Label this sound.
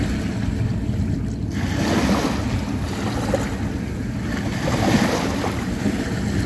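sea waves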